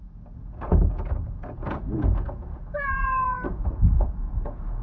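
A house cat meows once, drawn out and falling slightly in pitch, a little past two and a half seconds in, among soft thumps and knocks.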